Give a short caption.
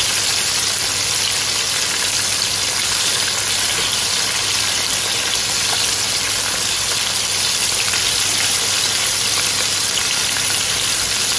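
Chicken wings dusted in corn flour frying in hot oil in a wok: a steady sizzle.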